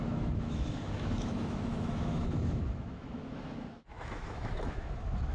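Ready-mix concrete truck running with a steady engine hum while wet concrete rushes down its chute, a continuous washing noise. It breaks off briefly about four seconds in, then resumes, with a sharp click near the end.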